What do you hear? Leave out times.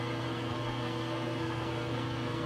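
Metal lathe running with its spindle turning and no cut being taken: a steady, even hum from the motor and gearing.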